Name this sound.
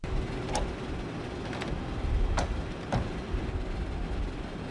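airport ambience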